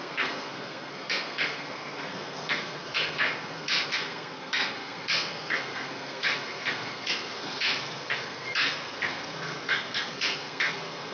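Chalk writing on a chalkboard: a quick, uneven run of short taps and scratches, about two a second, as each letter and word is struck out, stopping near the end.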